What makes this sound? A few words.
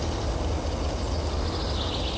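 songbird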